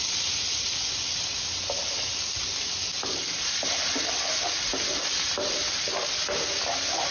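Finely chopped onion sizzling in hot oil and butter in a nonstick pan, being stirred with a wooden spatula, with scattered light scrapes and taps of the spatula over a steady hiss. It is the start of frying the onion toward golden brown for a masala gravy base.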